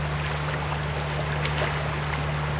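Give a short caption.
River water rushing, a steady even hiss, with a steady low hum underneath.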